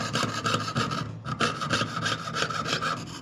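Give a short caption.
Jeweler's saw cutting through engraved sheet metal with quick, even back-and-forth strokes, the thin blade rasping and the sheet ringing. The cutting stops briefly a few times.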